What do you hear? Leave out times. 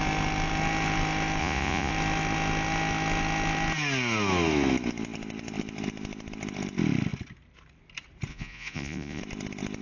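Small two-stroke Shindaiwa brush cutter engine running.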